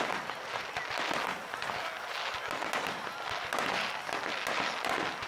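Aerial firework shells bursting: a rapid, irregular series of sharp bangs and cracks, several in quick succession at a time.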